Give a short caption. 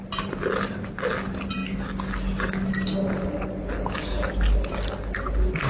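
Close-up chewing of a person eating rice and side dishes with her hand.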